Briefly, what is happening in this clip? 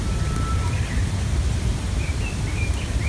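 Outdoor ambience with a steady low rumble, over which a bird calls.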